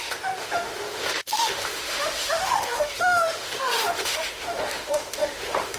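Young Czechoslovakian wolfdog puppies whimpering and squeaking: many short, high, wavering calls from several pups overlapping, with a few soft clicks of handling.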